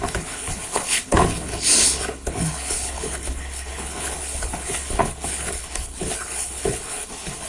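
Yeast dough being kneaded by hand on a silicone baking mat: soft, irregular pressing and patting sounds, with one sharper thump about a second in, over a faint low hum.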